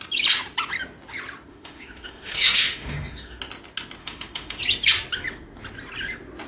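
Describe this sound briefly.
Budgerigars chirping and chattering in short calls, with several louder bouts of calling.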